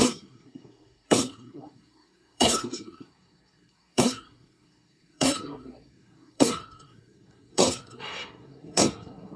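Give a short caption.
Sledgehammer blows on glowing iron held on an anvil, hand-forging a trolley hitch rod bush.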